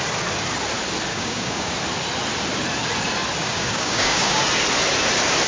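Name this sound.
jet engine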